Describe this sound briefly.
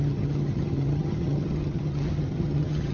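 Boeing 777-300ER's GE90-115B jet engines at takeoff thrust, heard inside the cabin over the wing: a loud, steady low roar with faint steady whining tones above it, through the takeoff roll and liftoff.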